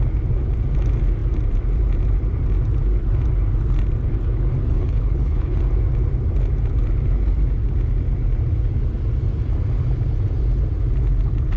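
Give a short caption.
Wind buffeting the microphone of a camera on a moving bike, mixed with tyre rumble on the road surface: a steady, loud low rumble.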